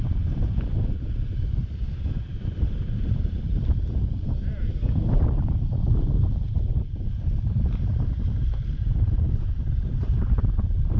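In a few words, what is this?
wind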